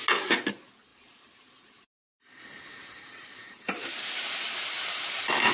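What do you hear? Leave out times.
Chopped spinach sizzling in a steel pot as it wilts on the stove, a steady hiss as it gives up its water.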